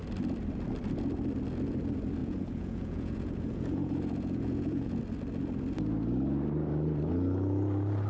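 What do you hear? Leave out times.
Turbocharged three-cylinder 1500 cc Sea-Doo RXP-X jet ski engine running on the water.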